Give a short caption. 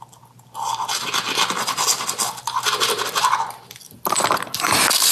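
Teeth being brushed with a manual toothbrush: wet scrubbing in uneven swells with short pauses.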